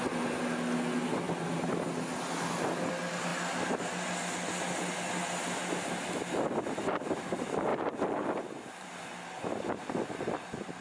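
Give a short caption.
Class 170 Turbostar diesel multiple unit moving through the station, its underfloor diesel engines running with a steady drone and whine.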